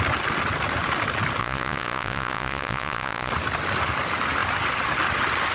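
Steady rush of wind and road noise from a Hero XPulse 200 motorcycle riding along a highway, heard as wind on a handlebar-mounted microphone.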